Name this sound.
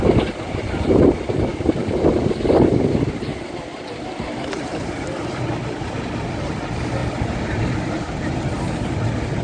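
pickup truck engine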